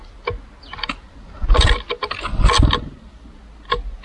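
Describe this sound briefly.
Great tits at a wooden tray feeder right by the microphone: bills pecking and scratching in the seed mix, and wing flutters as birds land and take off, in about six separate short bursts.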